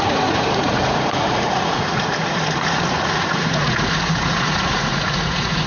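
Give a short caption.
Car engine idling with a steady low hum, broken by a few sharp snaps.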